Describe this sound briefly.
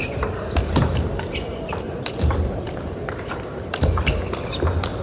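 Table tennis rally: the plastic ball clicking sharply off the rackets and bouncing on the table in a quick, uneven series of knocks, with the hall's echo behind them.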